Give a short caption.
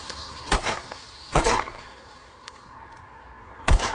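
Nico Super Böller 1 firecrackers exploding.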